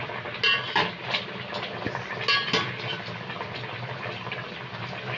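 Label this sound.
cooking pot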